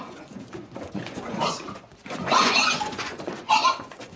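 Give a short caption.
A domestic pig squealing and grunting in about four loud bursts.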